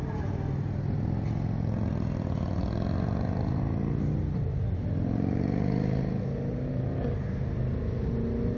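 Steady low rumble of wind and road traffic heard from high up on a Slingshot ride capsule, with a vehicle engine note rising in pitch about halfway through.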